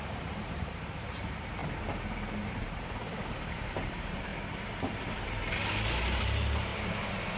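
Steady low rumbling background noise with a louder hissing swell about six seconds in, and a few light clicks from the fan's motor body being handled.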